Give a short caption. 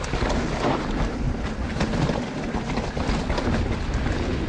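Mountain bike riding down a dirt trail: tyres rolling and skidding over the rough ground, the bike clattering over bumps, with wind rumbling on the microphone.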